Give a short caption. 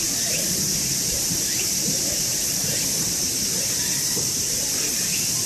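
Steady, high-pitched drone of insects.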